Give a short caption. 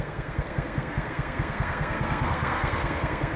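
Small motorcycle engine running at low speed with a rapid, even putter.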